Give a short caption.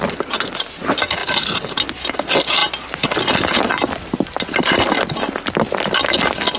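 Hand pick digging into dry, stony soil: repeated strikes and scraping, with stones clinking against each other.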